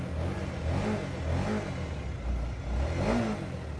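Honda CBR150R's single-cylinder engine idling, blipped with the throttle three times in short revs that rise and fall back to idle.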